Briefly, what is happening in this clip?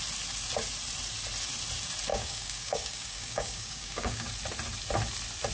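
Diced zucchini and garlic sizzling in oil in a frying pan, a steady hiss.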